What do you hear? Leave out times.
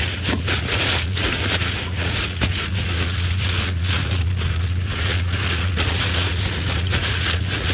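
Thin plastic bag being handled and scrunched, crinkling and crackling irregularly, over a steady low hum.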